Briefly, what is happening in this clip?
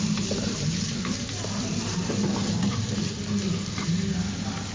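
Duck meat and sliced lemongrass sizzling in a frying pan as they are stir-fried over high heat, a steady frying hiss.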